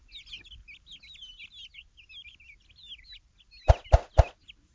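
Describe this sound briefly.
Chickens clucking in quick low runs, with many faint high chirps over them.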